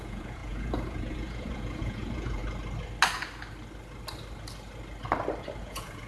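Hard jai alai ball (pelota) cracking against the fronton wall and floor during a rally: about six sharp, irregular knocks, the loudest a ringing crack a little past the middle. A steady low hum runs beneath.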